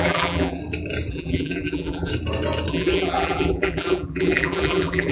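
A metal spoon clinking and scraping in a stainless-steel mesh sieve, stirring thick blended oat milk to push it through the strainer. There is a louder clatter about half a second in, then softer, irregular scraping strokes from about three seconds in.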